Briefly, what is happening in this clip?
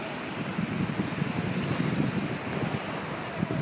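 Steady wash of choppy sea and waves against a concrete harbour breakwater, with wind.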